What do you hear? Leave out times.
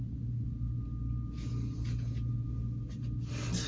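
Steady low hum of a small room, with a faint steady high tone over it, and a few short soft whooshes of breath or movement while a man poses.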